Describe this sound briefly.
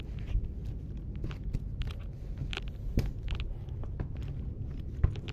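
Handling noise and movement: scattered soft taps, scuffs and rustles as a handheld phone is moved about.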